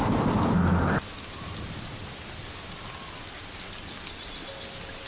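Thunder rumbling, loud and deep, stopping abruptly about a second in, then a steady hiss of rain falling on dry grass.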